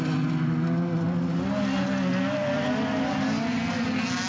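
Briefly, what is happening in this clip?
Several production-based autocross cars racing on a dirt track: a dense, overlapping mix of engines revving, their pitch rising and falling as drivers accelerate and lift.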